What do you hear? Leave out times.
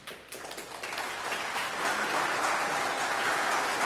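A congregation applauding.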